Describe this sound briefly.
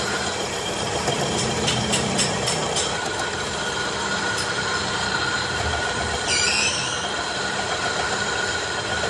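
Metal lathe turning a steel PTO shaft part, the cutting tool shaving its spinning outer surface: a steady machine drone with a held high whine.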